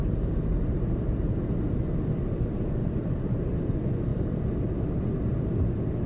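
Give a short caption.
Car driving slowly, heard from inside: a steady low rumble of engine and tyres.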